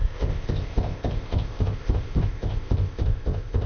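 A narrowboat's diesel engine running steadily at a slow idle, a deep hum with an even beat of about four thumps a second.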